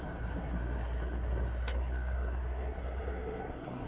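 Mercedes Actros lorry heard from inside the cab while driving: a steady low engine and road rumble that drops in level about three and a half seconds in, with a single sharp click about two seconds in.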